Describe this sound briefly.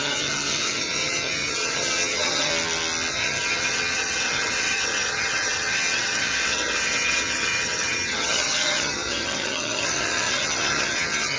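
Electric toothbrush motor running with a steady buzzing hum, its vibrating head driving a stretched elastic cord.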